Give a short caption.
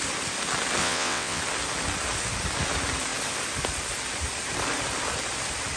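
Steady typhoon rain and gusting wind, banana leaves thrashing, with gusts buffeting the microphone in low rumbles now and then.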